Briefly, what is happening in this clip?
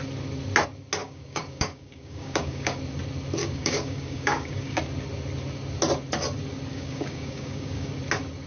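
Metal spoon clinking and scraping against a frying pan as cooked squid in sauce is stirred.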